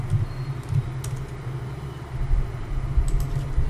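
Computer keyboard keys clicking: a few irregular keystrokes with gaps between them, coming more often again near the end.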